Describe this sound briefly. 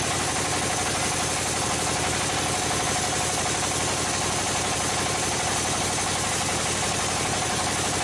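Band sawmill running steadily as a squared log is fed through its blade: a loud, even mechanical din with a constant high tone over it.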